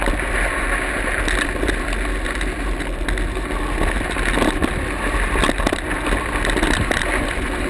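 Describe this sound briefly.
Mountain bike riding fast down a dirt forest trail: continuous tyre and wind rush with frequent rattling knocks from the bumps.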